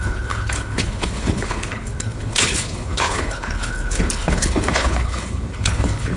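Irregular hollow knocks and clicks over a steady low hum, with a faint high tone coming and going twice.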